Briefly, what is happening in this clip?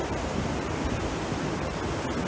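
Rough sea surf breaking and washing onto a beach: a steady rush of water noise with no single wave crash standing out.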